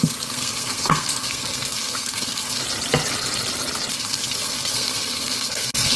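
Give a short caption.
Bean-and-eggplant curry simmering in a frying pan: a faint steady sizzle broken by a few small pops.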